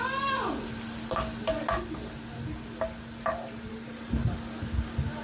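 Slotted metal spatula and wooden spoon scraping and knocking against a non-stick frying pan as fried onions are lifted out of the hot oil, with a faint sizzle of frying. There are a few sharp clicks against the pan and a short squeak that rises and falls in the first second, all over a steady low hum.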